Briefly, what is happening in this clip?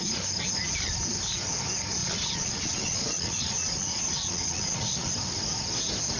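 Dense insect chorus: a high, rapidly pulsing trill that never breaks, with a faint steady lower whine beneath it.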